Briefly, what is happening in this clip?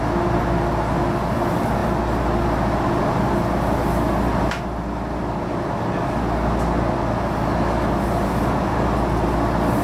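Running noise of a JR East HB-E210 series hybrid diesel train heard from behind the driver's cab: a steady rumble with a low hum.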